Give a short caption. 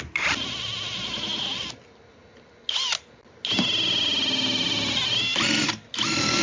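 Hand-held electric drill boring holes through sheet metal in several bursts with short pauses between them, its motor whine falling in pitch at times. Before the drilling, a couple of faint sharp clicks from metal snips cutting the sheet.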